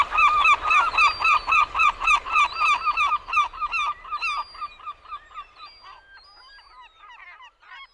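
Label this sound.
birds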